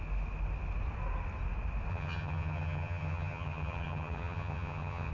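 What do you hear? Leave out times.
Outdoor ambience: wind rumbling on the microphone, a constant thin high-pitched hum, and a few faint scattered bird chirps.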